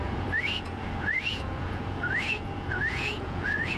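A short rising whistle-like chirp repeats about every 0.7 s over the steady running and wind noise of a moving Italika D125 LT 125 cc scooter.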